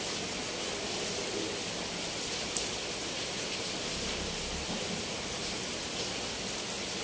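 Steady rain falling on a corrugated roof and leafy foliage, an even hiss of drops. One sharp tap stands out a little over two seconds in.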